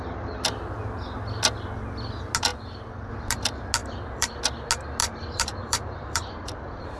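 Sharp clicks from a pen handled at a desk, widely spaced at first, then quicker and more rhythmic from about halfway through, over a low steady hum.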